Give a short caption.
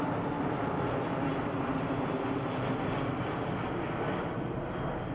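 Airbus A380 airliner with its four Rolls-Royce Trent 900 turbofans at climb power, passing close overhead after takeoff: a loud jet roar with a whine that drops slightly in pitch.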